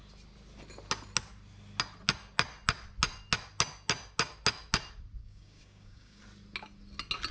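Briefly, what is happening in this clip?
Hammer blows on steel while chain idler bearings are being replaced on a New Holland round baler. A few scattered clinks of metal.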